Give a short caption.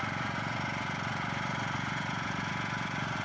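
Walk-behind power tiller's small engine running steadily under load as its rotary tines till the soil, with a fast, even firing beat.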